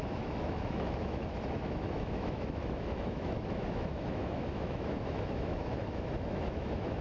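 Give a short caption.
Steady rush of wind and road noise on a motorcycle-mounted camera at a constant cruising speed, with the motorcycle's engine running underneath.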